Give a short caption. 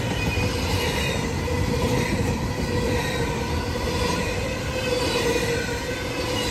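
Double-stack intermodal freight train's well cars rolling steadily past at close range: a continuous rumble of wheels on rail with high, wavering wheel squeal and repeated clicks of wheels over the rail joints.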